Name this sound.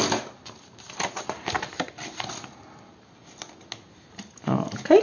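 plastic envelope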